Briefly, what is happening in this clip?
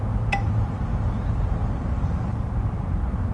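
Outdoor ambience in a meadow: a steady low rumble.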